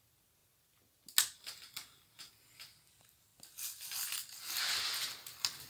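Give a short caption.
HO scale model train running past: a Union Pacific model locomotive and intermodal cars on the track.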